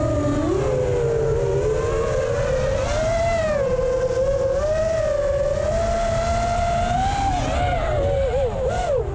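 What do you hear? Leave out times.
FPV freestyle quadcopter's brushless motors and propellers whining, the pitch rising and falling continuously with the throttle, over a steady low rumble of wind on the onboard camera's microphone.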